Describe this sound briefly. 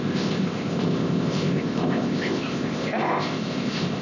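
Motorboat engine running steadily with wind and rushing, splashing water.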